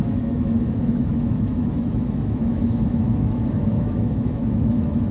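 Airliner cabin noise during descent: a steady rumble of engines and airflow with a constant low hum, heard from a window seat.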